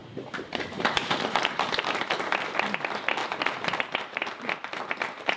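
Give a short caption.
A small audience applauding by hand.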